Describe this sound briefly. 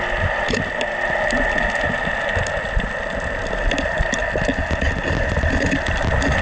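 Underwater noise as picked up by a diver's camera.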